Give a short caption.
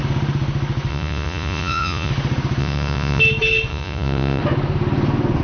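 Motorcycle engine running steadily on the move.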